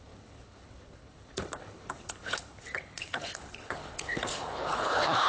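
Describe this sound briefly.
Table tennis rally.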